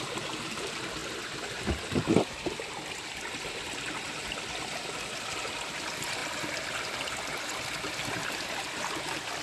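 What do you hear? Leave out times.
Creek water running steadily over rocks.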